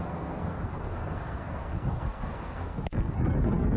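2004 Corvette's 5.7-litre LS1 V8 idling steadily, with wind buffeting the microphone. A single sharp click about three seconds in, then louder low wind rumble.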